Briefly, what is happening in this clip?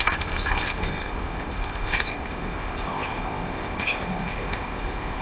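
Hot noodle soup trickling and dripping from a stainless steel insulated food jar into a ceramic bowl, with a couple of light clicks.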